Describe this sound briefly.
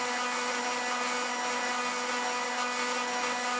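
CNC router spindle running at a steady whine while its small bit mills lettering into a wooden disc, with cutting noise over it.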